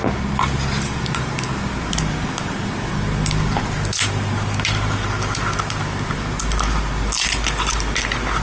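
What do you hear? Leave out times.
Thin plastic seal being cut and peeled off a plastic push-up candy tube: scattered clicks and crinkles.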